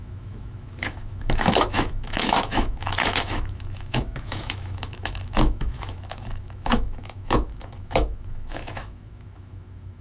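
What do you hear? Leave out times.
Clear slime with crushed eyeshadow mixed in, being squished and stretched by hand: quick runs of crackly clicks and pops.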